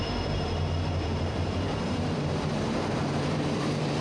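WDP-4D diesel-electric locomotive with its EMD two-stroke diesel running as it rolls past on arrival at the platform, with a steady low engine drone over the noise of the wheels on the rails. As the locomotive goes by, a second, slightly higher steady engine hum from the train's generator power car takes over near the end.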